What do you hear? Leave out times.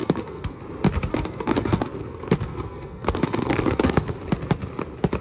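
Fireworks display in full barrage.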